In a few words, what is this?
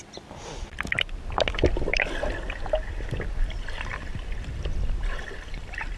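water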